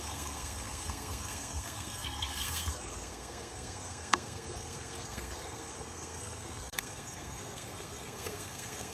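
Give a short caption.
Insects calling.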